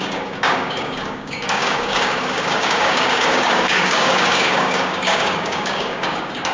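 Motor-driven spoons and wire rattling and scraping against a rusty, perforated steel oil drum: a continuous metallic clatter with louder strikes at uneven intervals.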